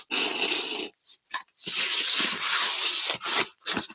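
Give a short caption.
Cardboard shipping box being opened by hand: a series of short scratching, scraping strokes as the packing tape along its edge is cut and picked at.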